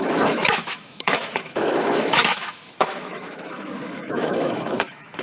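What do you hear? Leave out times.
Skateboard wheels rolling on asphalt in several stretches, broken by about five sharp clacks of the board striking hard.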